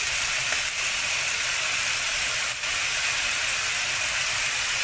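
Onions and spices frying in oil in a nonstick frying pan: a steady sizzle, with a couple of faint ticks.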